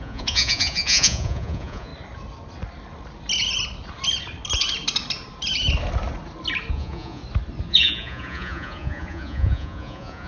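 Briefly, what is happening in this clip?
A flock of budgerigars chirping and chattering in bursts of rapid, high calls.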